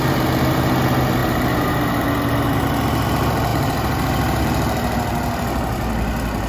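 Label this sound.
tractor engine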